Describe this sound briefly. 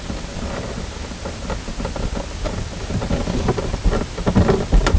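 Handling noise of hands loosening a plastic slip nut on a sink drain pipe: soft rubbing.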